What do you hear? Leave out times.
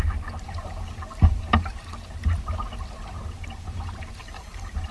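Kayak being paddled across choppy water.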